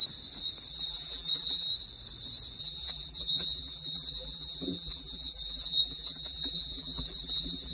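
Steady chorus of night insects such as crickets, a continuous high-pitched trill with no break.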